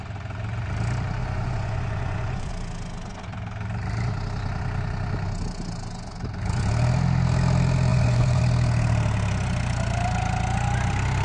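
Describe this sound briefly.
Tractor diesel engine working under load as it drives a rotary tiller through field stubble, its loudness swelling and dipping as the tractor moves.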